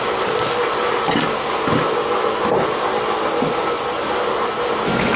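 A few light knocks and clunks, four or so spread through the middle, as someone moves about and handles things in a crawl space, over a steady faint hum.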